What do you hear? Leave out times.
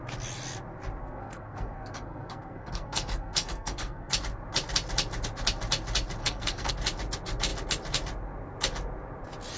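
1942 Royal Arrow manual typewriter being typed on: quick runs of sharp key clacks broken by short pauses.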